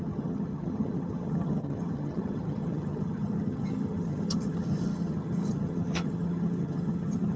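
Steady cabin noise inside an Audi A3 cruising on a freeway: a low, even drone of engine and tyres on the road.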